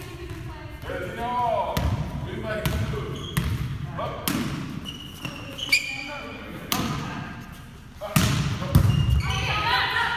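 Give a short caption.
Volleyballs being struck and bouncing on a hardwood gym floor during a team drill: repeated sharp thuds at irregular intervals, with girls' voices calling out between them.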